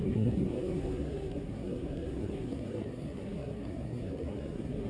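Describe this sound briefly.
Steady wind rumble buffeting a camera microphone during a BASE jump's descent.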